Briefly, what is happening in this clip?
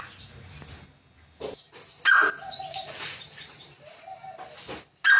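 Grey francolin calling. Soft short chirps and notes come first.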